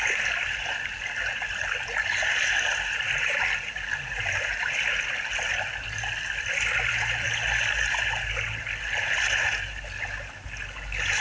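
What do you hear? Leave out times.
Field recording of water sloshing and gurgling.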